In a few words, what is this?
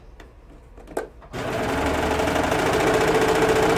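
serger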